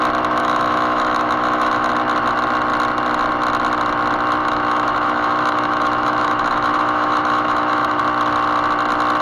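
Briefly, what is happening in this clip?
Motorcycle engine running steadily at cruising speed.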